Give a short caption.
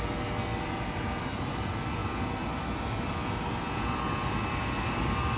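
NJ Transit electric locomotive standing at the platform, its equipment humming steadily with several held tones over a low rumble.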